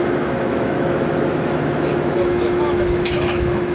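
Steady machinery noise on a ship's open deck: a constant hum with one held tone under an even rush of noise, with indistinct voices in the second half.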